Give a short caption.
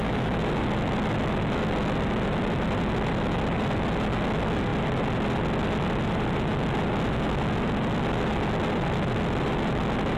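Passenger-cabin noise of a helicopter in flight: the engine and rotors make a loud, steady drone with a low, even hum underneath.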